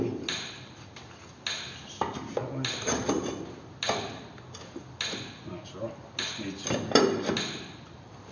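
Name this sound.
electric fence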